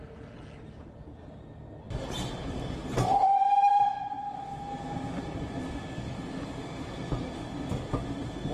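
Steam train whistle sounding once, sharply, for about two seconds. Before and after it is the steady running noise of the train, heard from aboard a moving carriage; this noise comes in suddenly about one and a half seconds in, after a quiet start.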